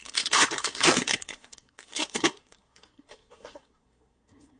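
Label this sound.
card pack wrapper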